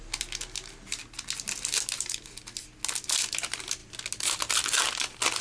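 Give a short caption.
A foil trading-card pack of 2020-21 Panini Contenders Optic basketball being torn open and crinkled by hand.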